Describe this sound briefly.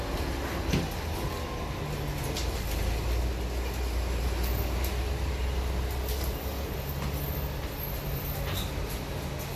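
A KMB bus's diesel engine and drivetrain heard from inside the moving bus.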